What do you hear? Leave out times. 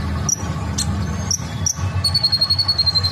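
Male kolibri ninja (Van Hasselt's sunbird) calling.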